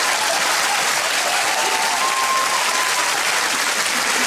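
Studio audience applauding and laughing, a steady wall of clapping with a few voices rising over it.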